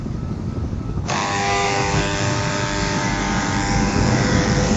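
Corded electric hair clippers buzzing steadily as they cut hair close to the scalp. The buzz starts abruptly about a second in.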